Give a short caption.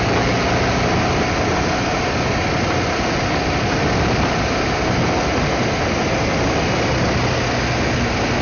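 Sidecar motorcycle's engine running steadily on the road, under heavy wind and road noise.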